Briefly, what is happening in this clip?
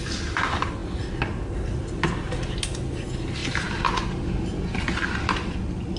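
Steel ladle stirring thick semolina-and-curd idli batter in a plastic bowl, with irregular light clicks and knocks as the ladle strikes the bowl's side.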